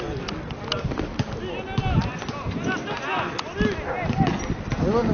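Footballers shouting and calling to each other across an open pitch, with a few sharp knocks of a football being kicked, one about a second in and another about three and a half seconds in.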